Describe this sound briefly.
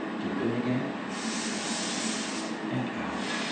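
A woman breathing hard through a surgical face mask while bracing for a piercing needle.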